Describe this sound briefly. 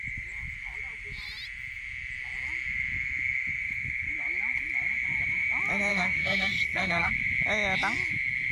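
Night chorus of frogs and insects in a wet rice field: a steady high-pitched drone.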